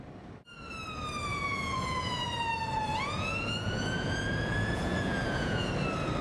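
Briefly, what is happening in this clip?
Ambulance car siren wailing in slow glides: one long falling sweep, a rise to a peak.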